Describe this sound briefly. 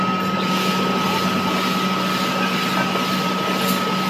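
Metal lathe running steadily: a constant machine hum with a thin high whine above it.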